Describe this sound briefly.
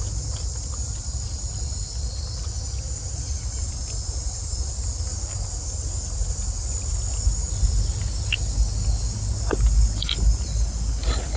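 Steady, high-pitched insect chorus droning without a break, with two brief sharp clicks.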